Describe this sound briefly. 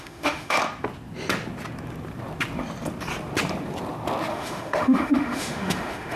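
Small wooden micro skateboard on Roller Derby torsion-beam roller-skate trucks rolling over a concrete floor: a steady low rumble of the little skate wheels, broken by a dozen or so sharp clacks and knocks of the board and wheels.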